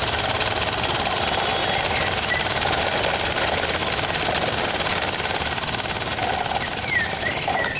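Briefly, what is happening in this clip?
Tractor engine running steadily, a sound laid over a toy tractor being driven along.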